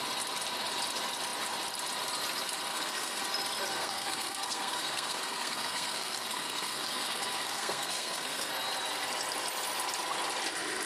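Sludge dewatering machine running: a steady wash of fast, fine ticking from its mechanism, mixed with filtrate water pouring out of its outlet pipe and splashing below.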